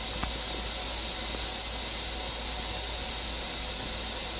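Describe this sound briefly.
Steady hiss over a low rumble inside the small restroom of a Long Island Rail Road M7 railcar: the car's own running and ventilation noise.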